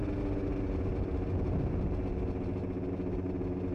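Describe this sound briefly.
Two-stroke engine of an Aprilia SR 125 scooter bored out with a Malossi 172 cc kit, heard from the rider's seat while riding.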